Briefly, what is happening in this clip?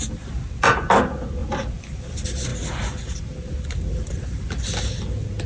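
Light paper handling: soft rustles and small taps of a sticker sheet and planner page as a sticker is peeled off and pressed down.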